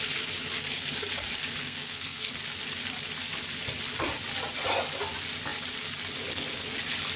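Chicken karaage pieces deep-frying in hot oil, a steady dense sizzle. This is the first fry of a double-fry.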